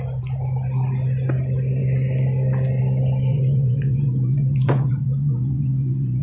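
A steady low hum that holds one pitch throughout, with a few light clicks over it; one sharper click comes about four and a half seconds in.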